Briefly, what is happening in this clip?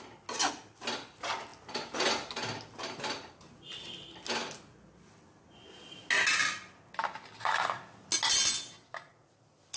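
Stainless steel kitchenware clinking and scraping.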